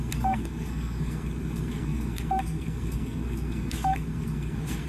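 LG enV Touch phone giving three short single-pitch keypress beeps, each right after a faint tap, about two seconds apart, as it steps through its wallpapers. A steady low hum runs underneath.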